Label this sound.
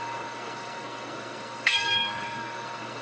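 ring bell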